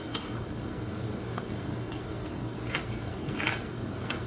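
A fork clinks against a bowl, then a person chews a mouthful of crisp marinated cabbage, with faint crunches every second or so.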